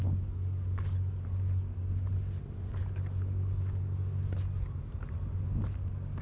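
A steady low rumbling drone like a motor running, with a short high chirp repeating every half-second or so and scattered light taps.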